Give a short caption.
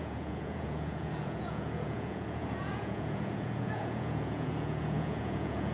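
Indian Railways electric locomotive hauling the Garib Rath Express slowly along the platform.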